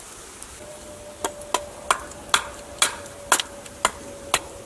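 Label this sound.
frying pan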